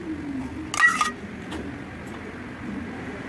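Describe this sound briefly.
A metal spoon clinking against a metal bowl and tray while custard cream is spooned into dough rounds: about fifteen sharp clicks at irregular intervals.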